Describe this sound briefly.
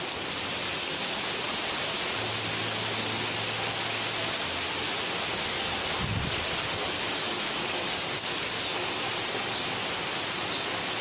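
Steady rain falling on the garden's leaves, grass and path, an even hiss that holds at the same level throughout.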